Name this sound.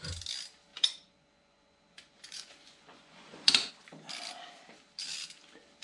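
power drill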